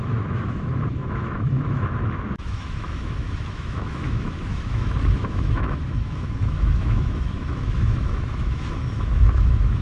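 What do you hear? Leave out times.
Strong wind rumbling and buffeting on the microphone, with choppy harbour water lapping against the hull of a small boat.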